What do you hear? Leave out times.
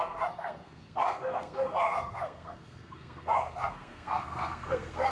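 Dog barking repeatedly in quick runs of short, sharp barks, with brief pauses between the runs.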